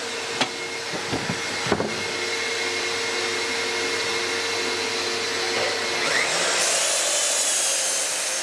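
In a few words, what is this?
miter saw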